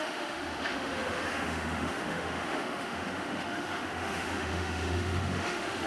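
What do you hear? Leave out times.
Komatsu PC210 hydraulic excavators' diesel engines running steadily as they dig sand, the low engine note swelling now and then under load. Occasional short squeals and clanks come from the working machinery.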